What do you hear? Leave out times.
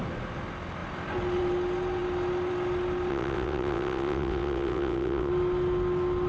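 Large farm-tractor diesel engines working hard in deep mud.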